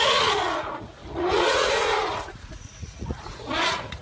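African elephant trumpeting: two loud, long, rough calls, then a shorter one near the end.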